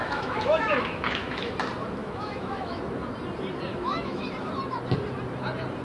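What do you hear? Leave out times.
Children and adults calling and shouting across a youth football pitch during play.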